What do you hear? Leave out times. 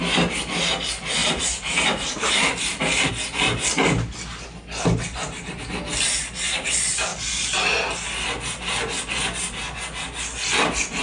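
Razor-blade scraping along the edge of a Royalex canoe hull, taking off thick built-up gunk where the gunwales were removed.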